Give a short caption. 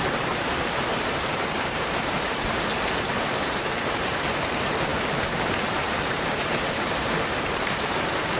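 Heavy rain falling steadily on dense leafy vegetation, an even hiss with no breaks.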